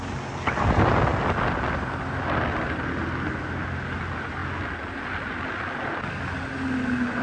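Sea-Doo Spark personal watercraft running at speed. About half a second in, a sudden loud rush of hissing noise starts as the hull runs from open water onto ice and slides across it, scraping and throwing spray, and the engine's hum runs under it. Near the end the engine holds a steady higher tone.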